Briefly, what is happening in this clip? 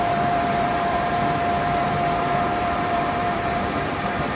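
Steady drone of running colour-coating line machinery for aluminium coil: motors and rollers with a constant whine over an even noise.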